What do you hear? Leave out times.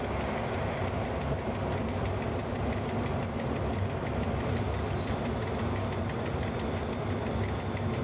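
Cab noise of an FS E.656 electric locomotive running at speed: a steady mechanical drone with a low hum, over the rolling of the wheels on the rails.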